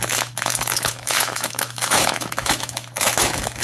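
Plastic wrapper of a cello pack of trading cards crinkling in irregular bursts as it is handled and torn open.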